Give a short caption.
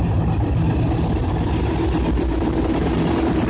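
Diesel locomotive's multi-tone air horn sounding three long blasts as it approaches a grade crossing, the crossing warning signal. After the horn.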